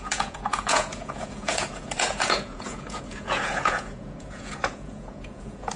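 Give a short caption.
Sharp plastic clicks and taps as the clear lid of a step drill bit case is handled and fitted onto the case, with the bits in the tray being knocked. About a dozen irregular knocks.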